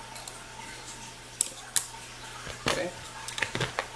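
Scope rings clicking and knocking against a rifle's scope rail as they are handled and slid into position: two sharp clicks near the middle, then a quick run of knocks near the end, over a steady low hum.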